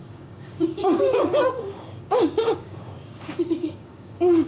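A woman laughing in about four short bursts.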